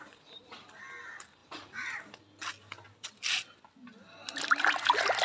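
Water splashing and dripping as a sprig of curry leaves is dipped and swished in a bucket of water, starting about four seconds in. Before that, three short calls about a second apart.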